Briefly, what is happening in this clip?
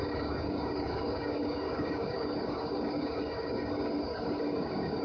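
A stationary passenger train running steadily at the platform.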